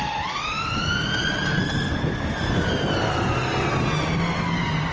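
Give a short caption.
Ambulance service response vehicle sirens on wail.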